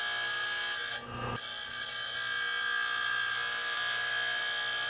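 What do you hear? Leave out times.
A labradorite slab is being trimmed on a running lapidary machine.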